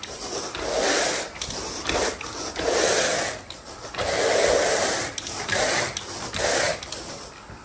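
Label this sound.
carpet rake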